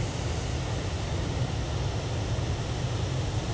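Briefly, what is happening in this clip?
Waterfall pouring into a rock pool: a steady rush of water with a deep rumble underneath.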